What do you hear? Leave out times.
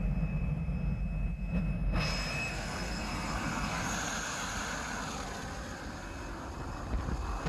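Motorlet M701 centrifugal-flow turbojet running steadily, a high compressor whine over the jet roar.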